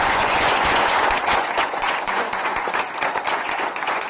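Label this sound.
applause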